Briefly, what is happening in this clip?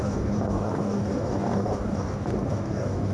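Fat-tyre bike rolling on wet pavement: a steady low hum from the tyres under a constant wash of road and wind noise on the microphone, with a few sharp clicks and rattles scattered through.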